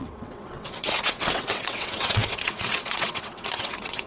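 Hands picking up and handling small hobby brushes and tools on a workbench, close to the microphone: a fast, uneven run of light clicks, taps and rustles starting about a second in.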